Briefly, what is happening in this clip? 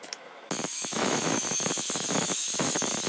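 Rapid, light hammer taps on a steel blank at the anvil.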